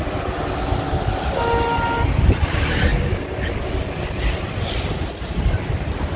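Road traffic: cars driving past on the road alongside, a continuous tyre and engine rumble, with a short steady tone about one and a half seconds in.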